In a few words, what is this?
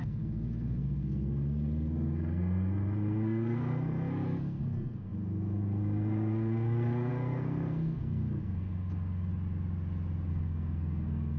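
car exhaust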